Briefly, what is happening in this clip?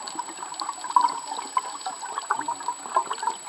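Water bubbling and gurgling.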